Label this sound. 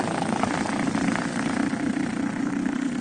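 car tyres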